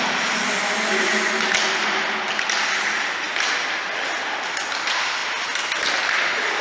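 Ice hockey play close to the goal: several sharp clacks of sticks and puck over a steady hiss of skates scraping on the ice.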